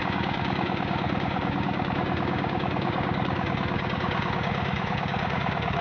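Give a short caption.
Single-cylinder dompeng diesel engine running steadily at an even, rapid firing beat.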